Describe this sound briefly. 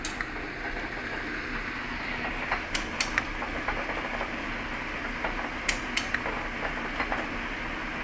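Metal shaper running, its tool taking a heavy cut across a torch-cut steel edge.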